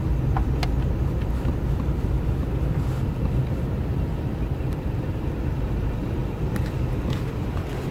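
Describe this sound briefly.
Car cabin noise while driving: a steady low rumble of engine and road, with a few faint clicks.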